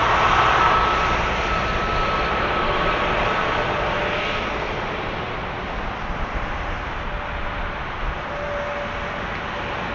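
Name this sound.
jet engine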